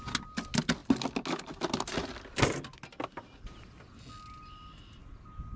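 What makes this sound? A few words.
boat gear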